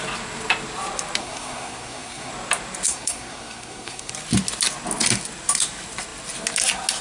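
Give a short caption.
Scattered sharp clicks and taps of a Samsung Galaxy J6 Plus being handled during a display replacement.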